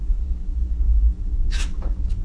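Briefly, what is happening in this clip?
Brush bristles scratching across textured watercolour paper as a thin rigger brush lays in fine strokes: short quick scrapes, some single and some in rapid clusters, over a steady low hum.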